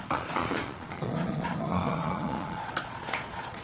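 Several cats eating mixed wet and dry food from plastic bowls on a tile floor: scattered clicks of chewing and bowl contact over a low sound that pulses about every half second.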